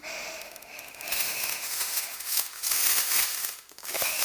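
Crinkly wrapping around an LOL Surprise ball being crumpled and pulled open by hand: a continuous crackling of wrapping material, with a short pause near the end.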